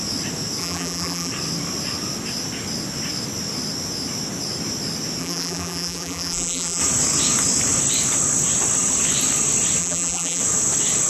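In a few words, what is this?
insects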